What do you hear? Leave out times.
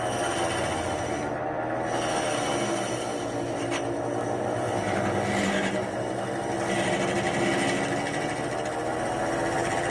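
Wood lathe running with a steady motor hum that wavers slightly in pitch, while a hand-held gouge scrapes and cuts the spinning wooden blank of a large mortar.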